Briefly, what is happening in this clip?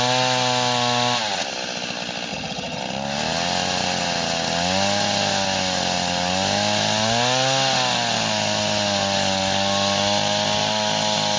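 Stihl MS 381 two-stroke chainsaw with a 36-inch bar running throughout.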